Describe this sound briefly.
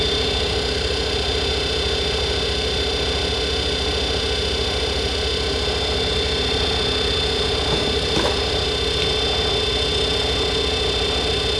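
Small lathe running steadily at constant speed, a steady hum with a high whine, spinning a nickel silver male ferrule that is being sanded with 400-grit abrasive paper on a block.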